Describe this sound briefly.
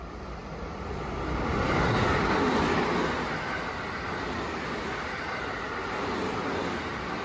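Electric multiple-unit rapid train running through a station at high speed without stopping.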